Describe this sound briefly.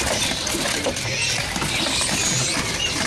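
Bird-market ambience: scattered short chirps of caged songbirds mixed with many small clicks and rustles of birds moving about in their cages.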